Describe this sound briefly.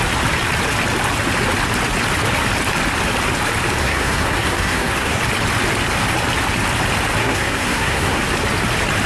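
Heavy mountain stream: fast water rushing and splashing over rocks in a steady, unbroken roar.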